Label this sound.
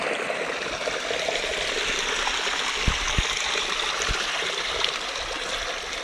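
stream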